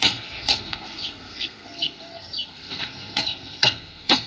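Pestle being brought down hard on a stone mortar (cobek), smashing pieces of fresh spice root flat: two sharp knocks near the start, then after a pause three more about half a second apart near the end.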